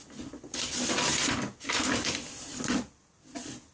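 Paper rustling and crinkling as the pages of a printed instruction manual are handled and turned, in several irregular bursts that die away near the end.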